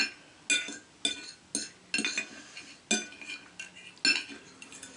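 Metal fork and knife clinking and scraping against a plate while cutting and eating food, with half a dozen or so sharp clinks, the loudest about four seconds in.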